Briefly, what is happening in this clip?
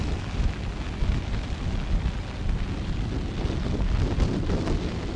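Heavy wind buffeting on a motorcycle-mounted camera's microphone at riding speed, mostly covering the sport bike's engine.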